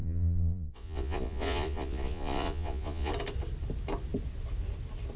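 Socket ratchet clicking in three short runs about a second apart, with lighter ticks between, as it undoes the top nut holding the stock coolant tank.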